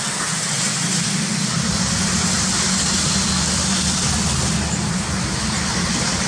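Twin jet engines of an Airbus A320-family airliner at takeoff thrust during its takeoff roll: a steady roar, with a deep rumble coming in about one and a half seconds in.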